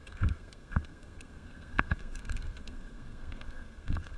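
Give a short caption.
Mountain bike rolling down a loose gravel trail: tyres crunching over the gravel, with the bike rattling and clicking and a few sharper knocks over bumps.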